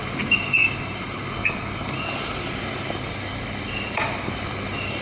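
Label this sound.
chirping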